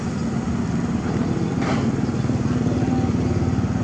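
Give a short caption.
Diesel engine of a CAT 320D hydraulic excavator running under load while it digs and loads soil.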